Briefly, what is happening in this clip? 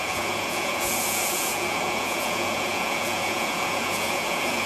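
Automatic tissue-roll packing machine running: a steady mechanical clatter with a low repeating pulse.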